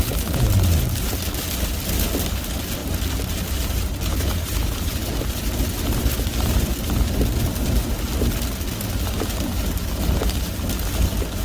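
Heavy rain beating on a car's windshield and roof, heard from inside the moving car, over the low rumble of tyres on the wet road.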